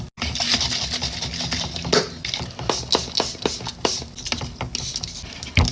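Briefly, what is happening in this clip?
Skincare bottles and caps being handled.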